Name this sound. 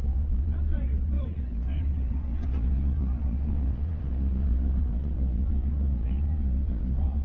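background noise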